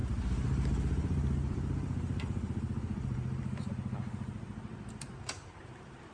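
A motor vehicle engine passing by, swelling to its loudest about half a second in and fading over the next few seconds. Two sharp clicks about five seconds in.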